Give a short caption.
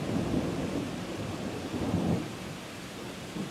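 Thunder rumbling over steady rain.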